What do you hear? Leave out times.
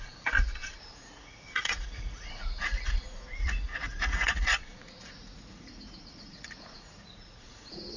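Light clicks, scrapes and taps of a rusty sheet-metal lamp housing being handled and taken apart by hand, with a cardboard liner and metal reflector lifted out.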